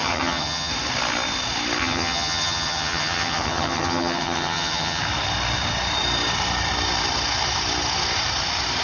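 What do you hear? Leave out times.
GAUI 550 electric RC helicopter in flight: a steady high whine from its motor and drive over the rushing of its 550 mm main rotor blades.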